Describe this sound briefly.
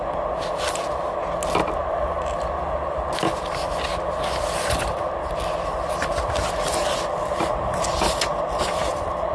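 Close handling noise of paper and a pencil: light scraping and scattered taps.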